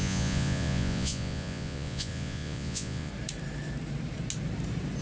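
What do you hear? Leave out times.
Star drag clicker on a KastKing Valiant Eagle baitcasting reel giving a few separate, sharp clicks at irregular intervals as the drag is turned. A steady low hum lies under it.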